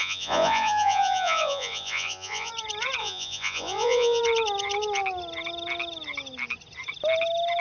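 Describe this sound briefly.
Wolves howling.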